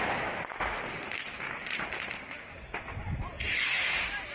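New Year's fireworks going off: scattered sharp bangs and crackles, with a loud hissing burst about three and a half seconds in.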